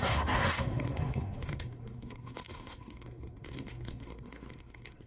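A plastic zip-lock bag being pulled open, with a loud crackling burst in the first second, then scattered rustling and small clicks of plastic being handled.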